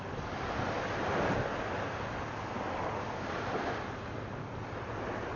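Small waves breaking and washing up a sand beach, the wash swelling loudest about a second in, with wind rumbling on the microphone.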